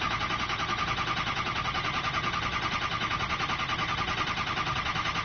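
Ford 6.0 Powerstroke V8 diesel being cranked by its starter in a quick, even rhythm of compression pulses with a steady starter whine, never catching: a crank, no-start, with no injection control pressure reading.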